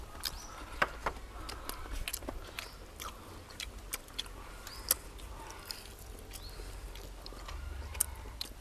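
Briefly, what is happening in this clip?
Intermittent clicks and knocks of eating at a table, with a rooster crowing.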